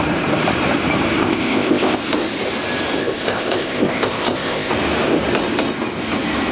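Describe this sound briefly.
Toyama Chiho Railway series 10030 electric train, a former Keihan 3000 series set, passing close by as it departs the station: a steady rumble of wheels on rail with a few sharp clacks as the bogies cross rail joints.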